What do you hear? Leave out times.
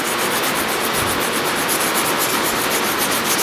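Wax crayon rubbing back and forth on notebook paper, colouring in an area with steady strokes.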